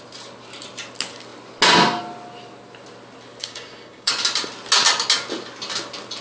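Wire stripper working on fixture wires at a metal light fixture: sharp metallic clicks, one louder clank with a short ring about one and a half seconds in, and a cluster of clicks and rustling between about three and a half and five and a half seconds in as the bared wires are handled.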